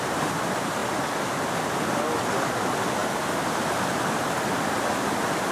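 Rushing stream water pouring through whitewater rapids over rocks: a loud, steady rush.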